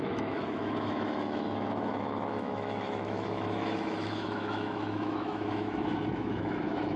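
Piston engines of a North American T-6 Texan and a second propeller trainer flying past together in close formation: a loud, steady propeller drone whose pitch dips slightly as they pass.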